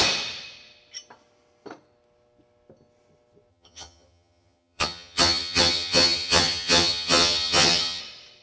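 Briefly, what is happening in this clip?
A hammer strikes a punch to drive wheel studs into an aluminum leveling-kit spacer.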